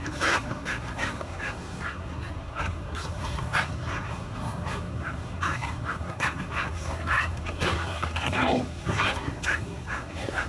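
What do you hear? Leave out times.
Two dogs play-fighting on sand: short snorts, breaths and scuffles come and go.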